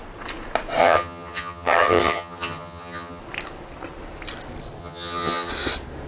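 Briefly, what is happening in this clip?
Close-miked chewing of a mouthful of fried rice, with wet mouth sounds and scattered short crunches and clicks.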